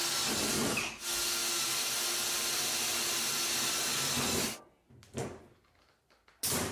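Cordless battery drill running at speed, drilling rivet holes through a sheet-aluminium panel, with a brief let-off about a second in. It stops sharply about four seconds in, followed by two short bursts of noise near the end.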